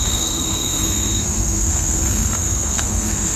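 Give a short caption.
Insects chirring steadily in a high-pitched chorus of two continuous tones, typical of late-summer crickets and katydids, over a low rumble and a few faint ticks.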